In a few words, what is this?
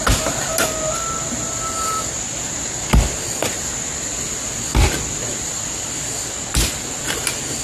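chopping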